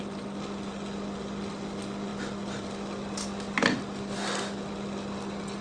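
A steady machine hum at one constant pitch. About three and a half seconds in there is a sharp click, followed by a short rustle, and a smaller click comes near the end.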